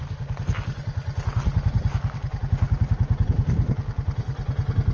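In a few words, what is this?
ATV engine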